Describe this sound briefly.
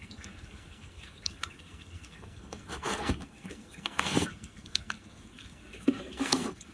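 Plastic handling noises from a DJI Phantom 3 drone's shell and its flight battery being handled: scattered short clicks, knocks and rubs.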